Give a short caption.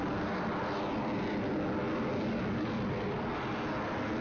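Jet engines of a twin-engine Sukhoi fighter making loud, continuous noise as it manoeuvres overhead, the tone slowly wavering up and down.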